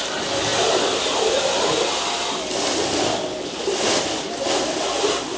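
Water sloshing and splashing in concrete de-sliming tanks as workers wade and stir the milled ore slurry by hand, a steady, uneven wash of noise.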